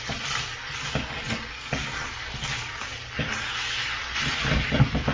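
Fried rice sizzling in a stainless steel skillet while a utensil stirs it, scraping irregularly against the bottom of the pan.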